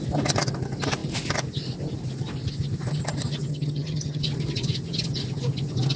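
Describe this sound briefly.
Light scattered clicks and taps of a metal screwdriver working on a scooter's in-tank fuel pump assembly, over a low steady hum.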